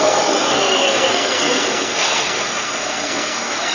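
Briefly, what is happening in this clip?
Tobu 100 series Spacia train rolling slowly along the platform.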